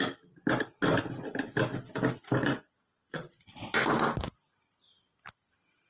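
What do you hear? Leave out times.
Clicks, knocks and scraping of a screwdriver and metal parts against a microwave oven's sheet-metal base while a new turntable motor is fitted.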